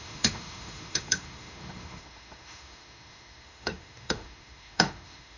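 A ladle clicking and knocking against the sides of a pot while clumped doenjang is broken up and stirred into boiling broth: about eight sharp, irregular taps, some in quick pairs, over a faint bubbling hiss that fades away.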